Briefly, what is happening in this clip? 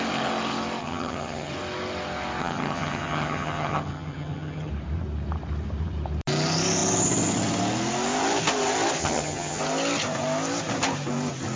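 Turbocharged pickup truck engine running hard as the truck pulls away down the drag strip, growing fainter.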